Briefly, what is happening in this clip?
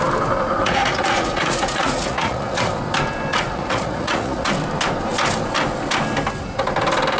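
Filament being fed into a Stratasys F123 material bay.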